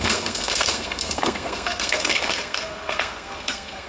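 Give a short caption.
Mountain bike riding over a rough forest dirt trail: irregular clicks, knocks and crunches from the chain, frame and tyres on dirt and twigs.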